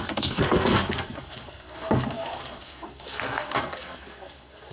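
Knocks and rattles of a wooden coop door being opened and stepped through, a quick cluster in the first second and a single sharp knock about two seconds in.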